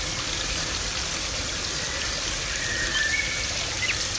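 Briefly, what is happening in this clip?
Steady rushing and splashing of water in a garden pond, with birds chirping and twittering over it.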